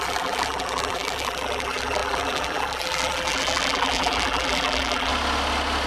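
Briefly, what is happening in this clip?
2016 Peterbilt 389's six-cylinder diesel engine idling steadily under the open hood.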